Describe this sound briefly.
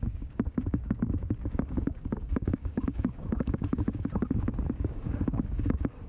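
Mountain bike riding fast over a dirt singletrack: steady low rumble of tyres on the dirt with wind buffeting the microphone, and constant rapid rattling and clicking from the bike jolting over bumps.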